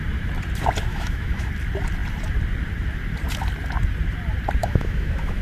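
A hooked fish thrashing at the water surface on the line: a series of short, sharp splashes that start about half a second in.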